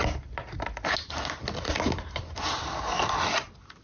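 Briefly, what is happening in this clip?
A paperboard playing-card tuck box and its deck being handled: the flap is worked open and the deck slid out.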